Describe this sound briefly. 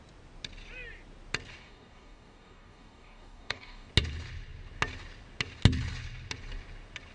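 Small muzzle-loading field cannons firing in turn: fainter sharp reports early on.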